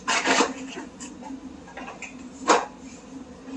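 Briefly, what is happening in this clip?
Small items and plastic packaging being handled: a few short rustles and clacks.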